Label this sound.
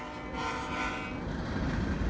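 train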